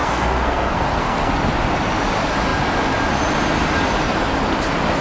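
Steady city traffic noise: an even rumble and hiss with no distinct events.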